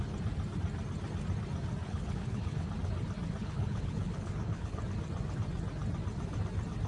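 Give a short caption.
Airliner cabin shaking violently, like a washing machine: a loud, steady low rumble with a fast shudder running through the fuselage and overhead bins.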